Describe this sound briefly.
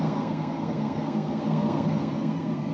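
Steady hum and whir of an electric fan or air-handling unit, holding level with no breaks.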